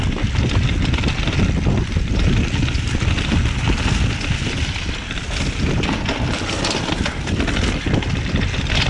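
Mountain bike riding fast down a dirt singletrack: wind rumble on the microphone, tyres rolling over dirt, and frequent knocks and rattles of the bike over bumps.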